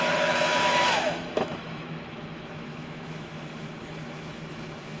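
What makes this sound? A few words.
airbrush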